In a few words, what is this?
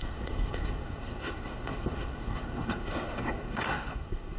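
clicks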